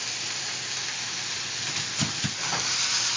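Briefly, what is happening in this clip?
Meat frying in a pan.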